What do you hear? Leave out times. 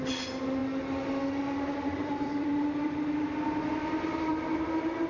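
Class 317 electric multiple unit heard from inside the carriage while running.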